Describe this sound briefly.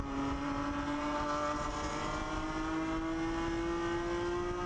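BMW E46 M3's 3.2-litre straight-six, heard from inside the cabin, accelerating hard through the gears.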